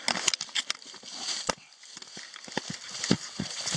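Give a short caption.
Footsteps scrambling over rocky ground: an irregular run of crunches, scrapes and sharp clicks of stone and debris underfoot.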